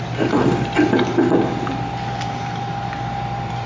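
A few soft clicks and mouth smacks from biting into and chewing a frosted cookie, in the first second and a half. After that only quiet room tone with a faint steady hum.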